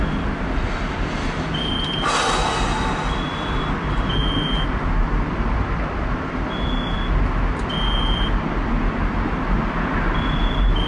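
Steady background hum and hiss with short, high, flat beeps of about half a second each, coming irregularly every second or two, often in pairs. A brief breathy rush of noise sounds about one and a half seconds in.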